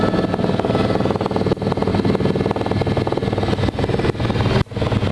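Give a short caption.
Helicopter cabin noise: the engine and rotor running loudly and steadily, with a steady high whine over a deep hum, as the helicopter comes in to land.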